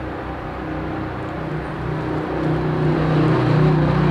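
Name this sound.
vehicle engine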